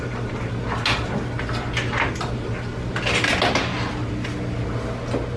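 A cat bumping and brushing against the camera on a kitchen counter: a few light knocks and rustles, the loudest cluster about three and a half seconds in, over a steady low hum.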